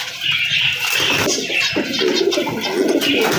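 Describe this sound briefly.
Domestic doves cooing repeatedly, with a few sharp clicks in between.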